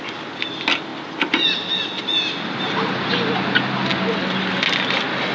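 Lug wrench on the spare tire's lug nuts giving a few sharp metallic clicks as the nuts are tightened down, with birds chirping briefly about one and a half seconds in and a low steady hum coming in about halfway.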